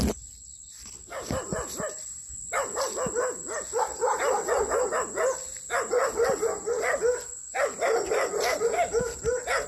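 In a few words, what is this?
dog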